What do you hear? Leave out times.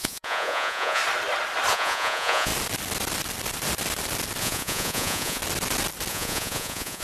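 Hand sanding of an aluminium engine head cover with dry sandpaper, played back sped up so the strokes run together into a dense, steady hiss.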